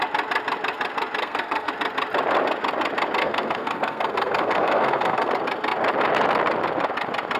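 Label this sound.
tractor engine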